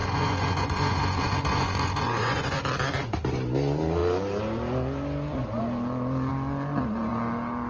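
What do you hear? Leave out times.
Rally car engines revving hard and accelerating along a stage, across several short clips, with the pitch climbing and falling through gear changes.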